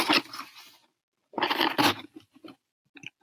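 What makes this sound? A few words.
handling noise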